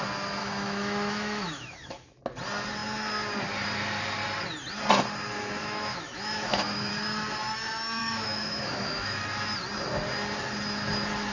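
Electric immersion hand blender running in a pot of cooked asparagus soup with cream, puréeing it. The motor winds down and stops about one and a half seconds in, then starts again and runs steadily. Two sharp knocks come midway.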